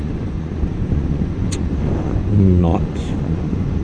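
Can-Am Spyder three-wheeler cruising at road speed: a steady low engine and road drone under wind noise on a helmet microphone, with one sharp click about halfway through.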